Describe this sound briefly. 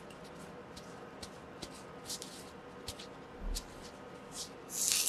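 Mackerel steak frying in hot cooking oil in a pan.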